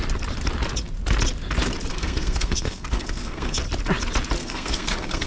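A 170 mm-travel enduro mountain bike ridden fast down rough, technical dirt singletrack: a continuous jumble of rattles, clacks and knocks from the chain and frame as the tyres hit the ground, over a low rumble.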